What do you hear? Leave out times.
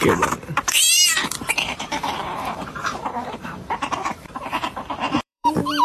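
A small puppy whimpers and squeals.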